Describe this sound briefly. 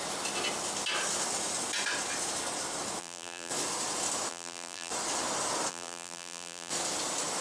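Food sizzling on a hot gas grill under a steady hiss, with scattered sharp clicks and taps of metal tongs against the grill grate and a plate as pieces are lifted off.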